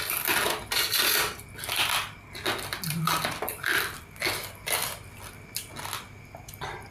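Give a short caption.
Close-up eating: wet chewing and biting with sharp crunches, typical of crispy pork cracklings being bitten and chewed.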